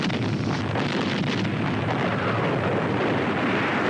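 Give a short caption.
Steady engine drone of armoured river boats under way.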